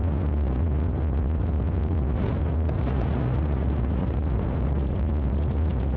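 Drag car's engine running loud just after a burnout, a dense, steady noise heavy in the low end that overloads the microphone throughout.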